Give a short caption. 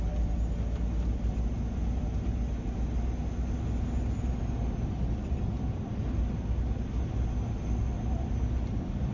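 The diesel engine of a 2007 Scania R480 truck, heard from inside the cab, running steadily under way.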